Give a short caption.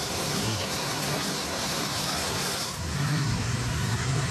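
Supercharged Pro Mod drag car engine running loudly at idle during its first warm-up on a hub dyno.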